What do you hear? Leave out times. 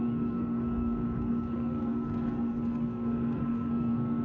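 Airbus A320-214 in the climb, heard from a cabin seat over the wing: its CFM56-5B turbofan engines and the rush of air make a steady, loud drone with a few steady humming tones in it, unchanging throughout.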